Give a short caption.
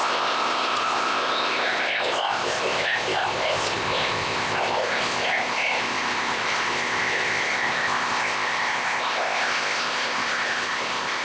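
Interior noise of a 2005 Gillig Phantom transit bus under way: its Cummins ISL diesel engine running with steady road noise, with voices talking in the background.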